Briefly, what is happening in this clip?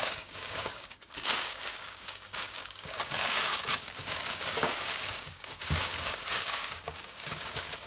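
Crumpled newspaper packing rustling and crinkling as hands dig through it and pull it out of a cardboard box.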